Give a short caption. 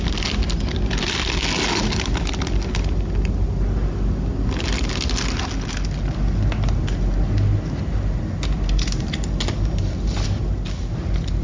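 Unboxing handling noise.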